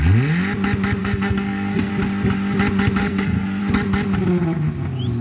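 Renault Mégane four-cylinder engine revved hard from idle and held at high revs for about four seconds, crackling as it cuts against the rev limiter, then dropped back to idle near the end.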